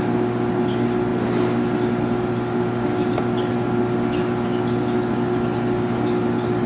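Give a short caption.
Steady electrical hum of several held tones over a faint hiss.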